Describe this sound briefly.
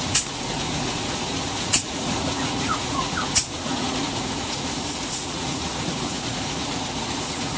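Dry straw rustling and swishing as it is tossed and spread with a long bamboo pole, over a steady hiss.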